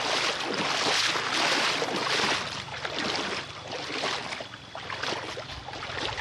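River water splashing and sloshing in uneven surges, louder in the first half.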